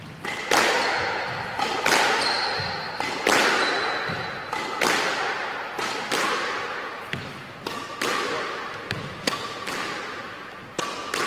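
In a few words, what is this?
squash ball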